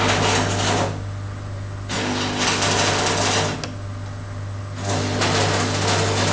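Manual metal arc (stick) welding arc crackling in three bursts of about a second and a half each, with short pauses between them: three tack welds fixing a steel table leg to the frame.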